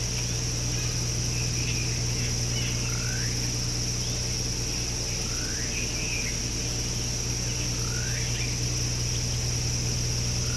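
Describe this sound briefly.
Outdoor ambience.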